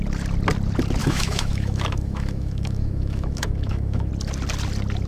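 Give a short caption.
A steady low motor drone runs under everything.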